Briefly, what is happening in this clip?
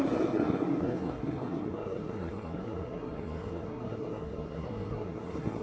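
A metro train pulling out of the station.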